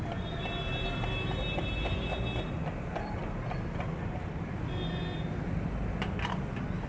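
Steady low rumble of a street-stall wok burner under an iron wok of bubbling gravy, with light sizzling ticks from the wok. A metal ladle clinks against the wok once, about six seconds in.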